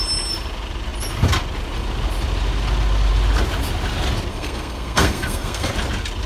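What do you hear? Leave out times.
Crane Carrier LET garbage truck's diesel engine running and revving with a high whine that rises and falls, and air brakes hissing several times as it stops and moves between trash carts.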